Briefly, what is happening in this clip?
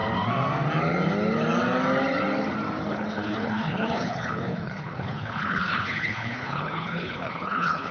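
A drifting BMW E36's engine revving up and down over and over, with long tyre squeals as the car slides.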